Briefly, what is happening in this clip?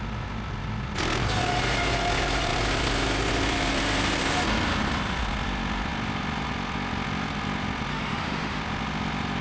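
Woodland Mills HM126 bandsaw mill's gas engine idling steadily.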